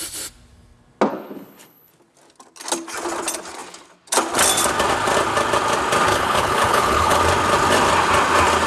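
Polaris twin-carburettor two-stroke snowmobile engine being pull-started on its first start after long storage: a short hiss of starting-fluid spray, a couple of pulls on the recoil starter, then the engine catches about four seconds in and runs steadily.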